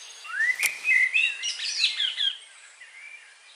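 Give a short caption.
Pruning shears snipping through flower stems.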